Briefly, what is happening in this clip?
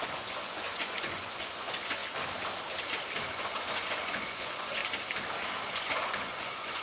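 CQP1 ultrasonic bottle washing machine running: a steady hiss of water and air with scattered clicks and knocks from the bottles and mechanism, and a high, steady whine over it.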